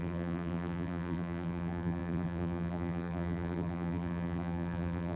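Steady low drone of an airliner cabin, the constant hum of the aircraft heard from inside.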